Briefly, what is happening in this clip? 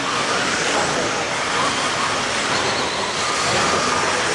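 Electric RC stadium trucks running on the track.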